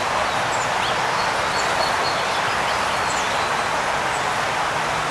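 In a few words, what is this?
songbird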